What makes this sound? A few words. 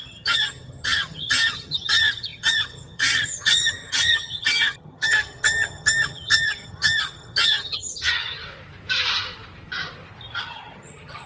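goose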